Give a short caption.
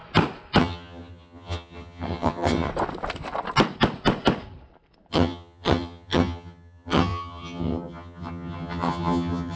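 Semi-automatic pistol firing about twenty shots, mostly in quick pairs and fast strings.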